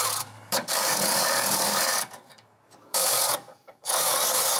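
Cordless electric ratchet with a swivel 10 mm socket on an extension running in four short bursts, each half a second to a second and a half long, as it backs out the 10 mm bolts under the radiator cross brace.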